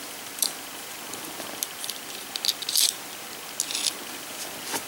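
Several faint, sharp small clicks from a metal sewing-machine bobbin case and its class 15 bobbin handled in the fingers, as thread is pulled into the slot under the tension spring and the case latch is lifted. The loudest click comes about three seconds in.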